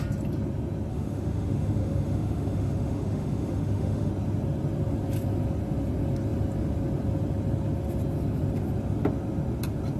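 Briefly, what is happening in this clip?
Scattered small clicks and taps as a screwdriver and wires are worked into the extractor fan's terminal connector, over a steady low rumble with a faint steady hum.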